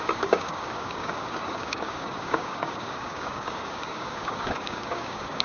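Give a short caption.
Steady outdoor background hiss with scattered sharp clicks and taps.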